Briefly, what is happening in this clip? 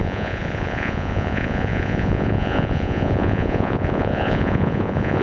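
Two-stroke race snowmobiles running on a snocross track, engine pitch rising and falling, under heavy wind noise on the microphone.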